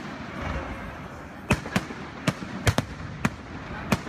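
Fireworks display: aerial shells bursting with sharp bangs at an irregular pace, one at the start, then after a gap of over a second about seven more in quick succession.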